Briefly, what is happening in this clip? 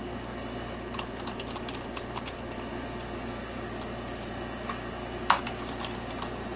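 Continuous typing on a low-profile white wireless computer keyboard: a steady patter of soft key clicks with an occasional louder keystroke. The typing is not so loud.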